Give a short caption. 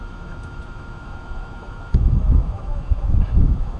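Steady low background hum with a few light clicks of small parts and tools being handled at a motorcycle engine.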